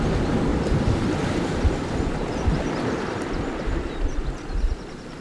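Small waves washing in over a pebble beach between rocks: a steady surf wash that eases off a little near the end.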